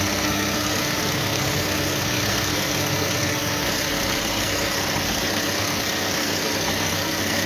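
A truck engine idling steadily at an even level. It is an engine sound for a cardboard RC toy petrol tanker.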